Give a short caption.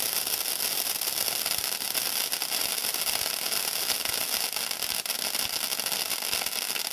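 Ground fountain firework spraying sparks: a steady, loud hissing rush that holds at one level throughout.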